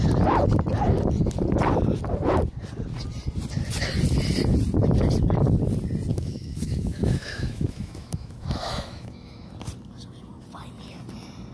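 A child whispering and breathing close to a phone's microphone, with rubbing and handling noise from the moving phone; loudest in the first half, quieter near the end.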